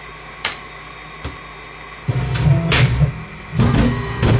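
Two light clicks, then a colour dot matrix printer starting up about two seconds in: its paper-feed mechanism runs and clunks with several sharp clicks as it draws in a sheet of paper.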